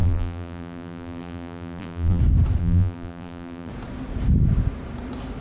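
Computer mouse clicking: a few quick clicks, mostly in pairs. Low muffled bumps on the microphone are louder, around the start, from about two and a half to three seconds in, and again at about four and a half seconds, over a faint steady hum.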